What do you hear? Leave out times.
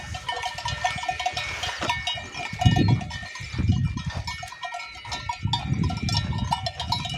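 Cowbells (kelek bells) on grazing Simmental cows clanking irregularly, several bell tones jangling together. Low rumbling noise comes and goes underneath.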